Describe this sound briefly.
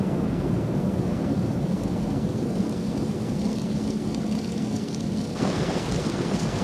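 Thunderstorm: a long roll of thunder over steady rain.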